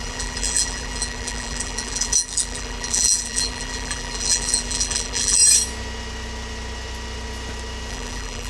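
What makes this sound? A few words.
vehicle engine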